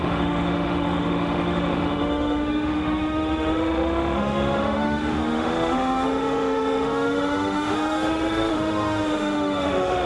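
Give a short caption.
Onboard sound of a Yamaha R1's crossplane inline-four at high speed on track, with wind rush.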